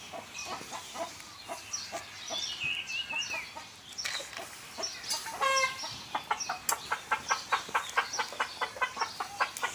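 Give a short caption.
Chickens clucking and calling.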